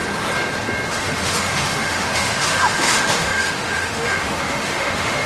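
Double-stack intermodal freight cars rolling past, their steel wheels clicking over rail joints over a steady rumble, with a faint steady high whine. A louder clatter comes about two and a half seconds in.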